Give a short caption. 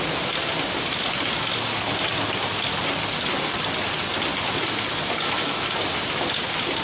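Heavy rain falling steadily: an even hiss with a dense patter of individual drops.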